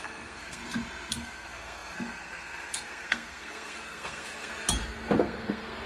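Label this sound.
tool handling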